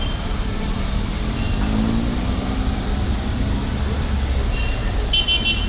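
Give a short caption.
Busy city-centre traffic of taxis and tuk-tuks.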